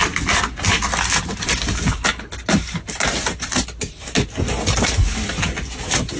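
Thick packing tape on a cardboard shipping box being picked at and peeled along its edge to break the seal: a run of irregular short scratches, clicks and small tearing sounds.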